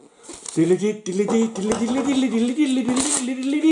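A man humming, one unbroken low-pitched tune that starts about a second in and drifts slowly up and down, over the rustle of a paper-wrapped, taped package being handled, with a brief crisp rustle near the end.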